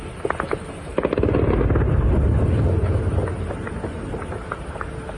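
Distant air-defence fire against attacking drones: a few scattered sharp cracks, then about a second and a half in a rapid burst that runs into a low rolling rumble, loudest for about two seconds before fading away.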